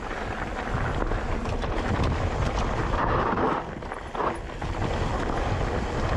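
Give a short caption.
Wind buffeting an action camera's microphone while a mountain bike is ridden fast down a trail, with a constant clatter of the bike and its tyres over rough ground.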